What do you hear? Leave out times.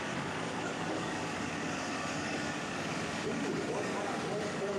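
Case 1030 tractor's six-cylinder diesel engine running hard under load pulling a sled, holding a steady note.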